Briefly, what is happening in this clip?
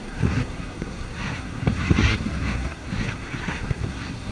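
Kayak paddling: a double-bladed paddle dipping into calm canal water on alternate sides.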